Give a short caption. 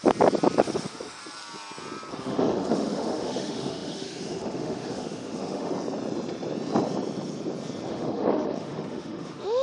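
RC model airplane's motor and propeller buzzing as it flies past.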